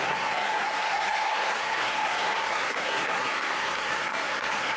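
Audience applauding steadily after a dance performance, with a single held tone in the background that dies away about halfway through.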